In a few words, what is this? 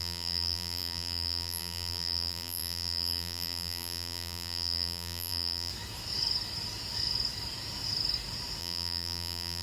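cricket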